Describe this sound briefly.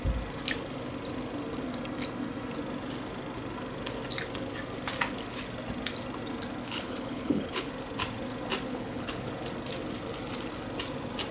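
Wet chewing and mouth sounds from eating sushi rolls, with many small scattered clicks and taps of wooden chopsticks picking food out of a plastic takeaway tray.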